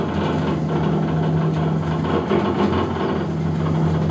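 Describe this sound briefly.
Gondola lift cabin running along its cable with a steady low hum.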